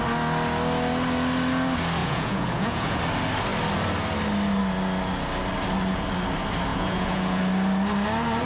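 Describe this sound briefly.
Pre-1965 saloon race car's engine running hard on track, heard from inside the cockpit: the revs climb repeatedly and drop away sharply with gear changes and braking.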